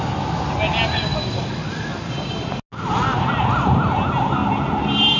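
Street crowd murmur and traffic, then after a brief cut about halfway, a vehicle siren rapidly rising and falling in pitch for about two seconds. A high steady tone joins it near the end.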